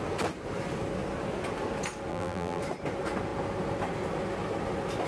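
Steady drone of the AC-130J's four turboprop engines heard inside the cargo hold, with a constant hum over the rumble. About five sharp metallic clicks and knocks from the gun equipment being handled cut through it.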